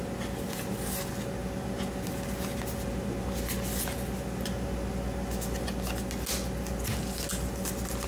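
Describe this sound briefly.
Trading cards being handled: cards sliding against each other and set down on a playmat.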